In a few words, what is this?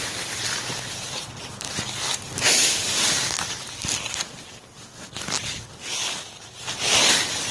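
dry leaves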